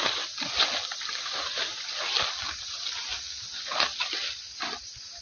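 Footsteps crunching through dry fallen leaves and brushing through leafy undergrowth: a run of irregular crackles and rustles.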